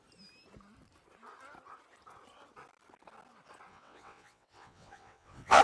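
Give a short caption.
A pack of dogs barking.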